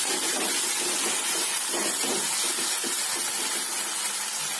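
Tomato-and-spice masala sizzling steadily in hot oil in a metal kadhai while it is fried down, with a metal spatula stirring and scraping the pan now and then during the first three seconds.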